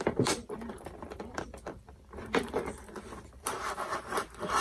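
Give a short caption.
Clear plastic doll box handled and turned over in the hands: scattered sharp clicks and taps of the plastic.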